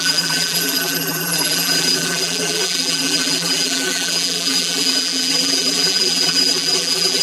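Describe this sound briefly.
Power drill with a small bit boring through solid mahogany.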